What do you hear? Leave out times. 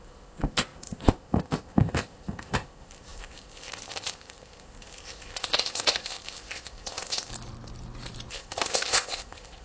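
Sticky clear slime packed with jelly balls being pressed, squeezed and stretched by hand. For most of the stretch it gives quick sticky clicks and pops as the fingers press in and pull away.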